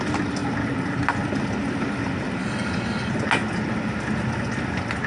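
Steady rain falling, with sharp ticks about a second in and again, louder, a little past the middle, and a faint one near the end.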